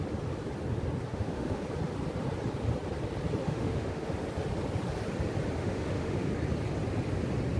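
Heavy surf of a rough sea swell breaking and churning white over rocks below, a continuous steady rush, with wind buffeting the microphone.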